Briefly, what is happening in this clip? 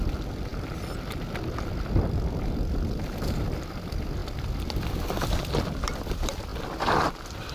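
Mountain bike descending a dirt singletrack at speed: wind rushing over the microphone and the tyres running on the dirt, with the bike rattling and knocking over bumps.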